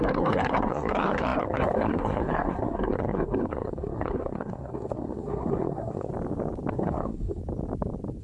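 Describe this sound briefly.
Wind buffeting the microphone.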